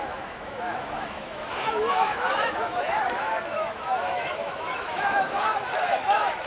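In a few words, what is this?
crowd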